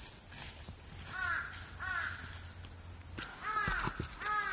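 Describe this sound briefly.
Crow cawing.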